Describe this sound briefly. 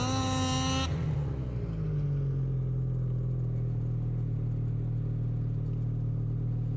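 Two-stroke snowmobile engine under way, its pitch rising and falling with the throttle.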